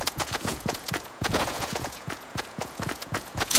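Shopping cart clattering, with a quick, uneven run of knocks and rattles several times a second.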